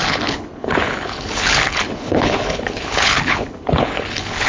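Gloved hands kneading and squeezing a mixture of minced pork, pork skin, rice and garlic in a plastic tub, in repeated rustling squeezes about once a second.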